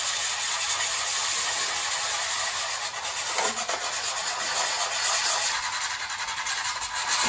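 Hand wet-sanding a plastic model-ship hull with 1200-grit paper on a small pad, a steady fine rubbing. It is the final smoothing pass over the glued hull seam before primer.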